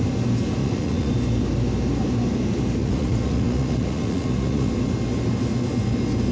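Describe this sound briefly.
Steady low hum and rumble of shop background noise.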